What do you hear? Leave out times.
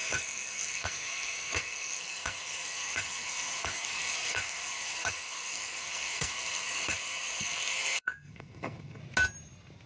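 Hand hammer striking steel on an anvil while forging a khukri blade: evenly spaced blows, each with a short ring.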